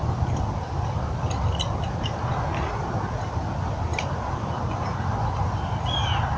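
Low wind rumble on the microphone, with faint, light metallic clicks from the bladechaku's chain and blades as they are swung, scattered through the first half. Two short high chirps come near the end.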